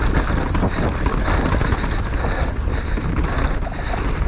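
Downhill mountain bike descending rough, rooty and rocky trail, heard from a rider-mounted camera: wind buffets the microphone, tyres roll over dirt and rock, and the bike rattles with a constant stream of small knocks.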